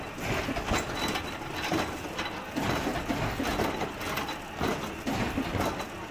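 Irregular knocking and clattering of wood, a few knocks every second, from plywood veneer and sheets being handled and worked, with a faint steady high whine of machinery behind.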